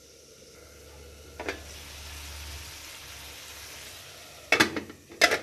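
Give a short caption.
Dried meat and vegetables frying in a pan: a steady sizzle, with a metal spoon stirring and clinking against the pan.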